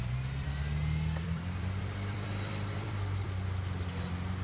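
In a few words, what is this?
buggy engine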